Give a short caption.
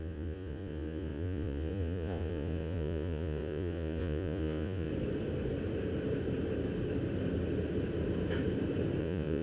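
Duramax diesel V8 of a GMC Sierra HD pickup running at low speed as the truck creeps up the driveway into the garage, a steady rumble that grows louder as it comes closer.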